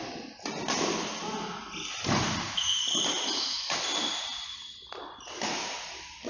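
Badminton rally: sharp smacks of rackets hitting the shuttlecock about every one and a half seconds, with court shoes squeaking on the floor between the hits.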